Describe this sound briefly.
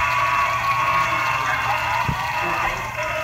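Studio audience cheering and shouting over a just-finished sliming, heard thin and tinny through a laptop's speakers, a steady crowd din with a few high voices held above it.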